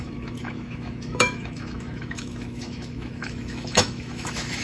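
A metal spoon clinking against a ceramic plate and bowl while scooping food, twice: a short ringing clink about one and a half seconds in and another at four seconds.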